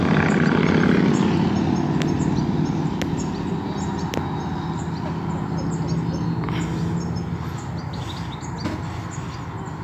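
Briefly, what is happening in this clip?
Outdoor ambience.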